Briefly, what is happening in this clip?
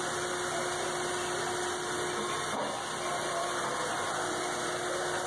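Steady mechanical hum and hiss of running shop machinery, broken by a few short sharp knocks.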